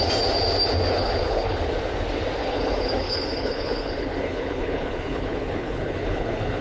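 Empty freight wagons rolling away around a curve, the clatter and rumble fading, with a high thin wheel squeal twice in the first half.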